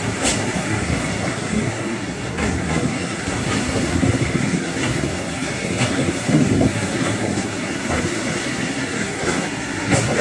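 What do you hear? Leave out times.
Container freight train's wagons rolling past, a steady rumble with wheels clacking over the rail joints.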